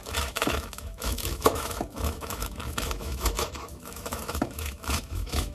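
Serrated bread knife sawing through a crusty sourdough rye loaf on a cutting board: repeated rasping strokes with the crust crackling, and a sharp knock near the end.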